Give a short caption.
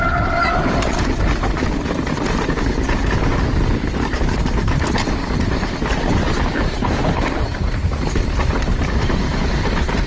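Electric mountain bike riding fast down a rough trail: wind rushing over the chest-mounted camera's microphone over a constant clatter and rattle of the bike and tyres on the bumpy ground.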